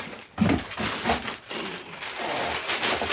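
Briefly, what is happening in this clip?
Clear plastic packaging crinkling and rustling in repeated bursts with short pauses, as the wrapping is handled and pulled off a replica championship belt.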